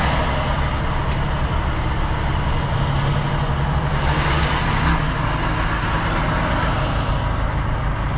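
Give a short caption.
Volvo FM4 truck's diesel engine running steadily, with a low, even hum and road noise.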